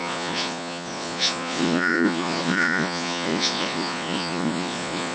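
A flock of dark birds calling harshly, with two short loud calls close together about halfway through and scattered fainter calls around them. A steady high hiss lies underneath throughout.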